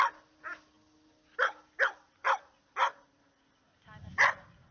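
Dog barking loudly in quick runs: four sharp barks, a short pause, four more, then a single bark about four seconds in over a brief low rumble.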